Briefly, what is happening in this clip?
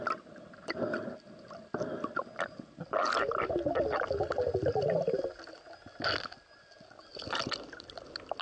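Water heard through an underwater camera as a spearfisher moves.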